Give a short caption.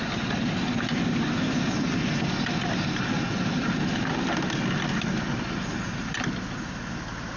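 Miniature railway train running on 7¼-inch gauge track: a steady rumble of wheels on rail, with frequent sharp clicks and rattles.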